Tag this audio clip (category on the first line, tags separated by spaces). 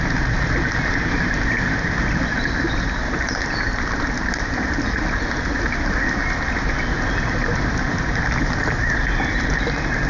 Soundscapes > Nature
data-to-sound sound-installation nature Dendrophone artistic-intervention field-recording soundscape natural-soundscape raspberry-pi modified-soundscape phenological-recording weather-data alice-holt-forest